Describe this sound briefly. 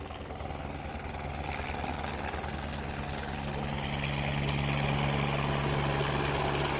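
Helicopter approaching and landing on a helipad.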